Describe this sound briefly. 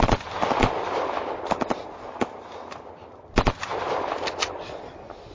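Gunfire in short bursts of two to four quick shots, with single shots between, each burst trailing off in echo.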